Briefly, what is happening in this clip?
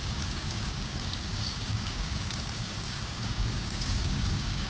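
Steady heavy rain falling on a street and nearby surfaces.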